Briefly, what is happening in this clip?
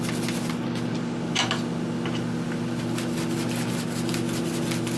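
Paper towel rubbing and crinkling against a small ESC circuit board as it is scrubbed clean, in uneven spells with a few sharp clicks, over a steady low hum.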